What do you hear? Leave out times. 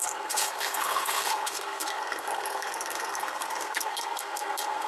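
Chopsticks clicking irregularly against a small glass bowl while an egg is beaten.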